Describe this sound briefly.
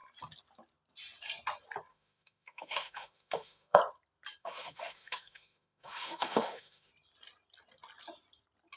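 Hands mixing and kneading seasoned raw chicken pieces in a metal pot: irregular wet squelches and squishes.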